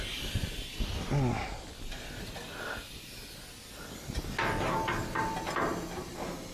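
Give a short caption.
Hacksaw cutting through the steel seam of a car's fender skirt: faint, irregular rasping strokes.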